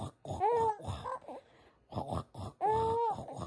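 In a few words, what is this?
baby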